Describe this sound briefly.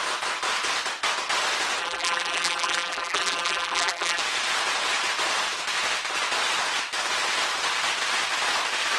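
A long roll of 20,000 red firecrackers going off in a dense, unbroken rapid-fire crackle.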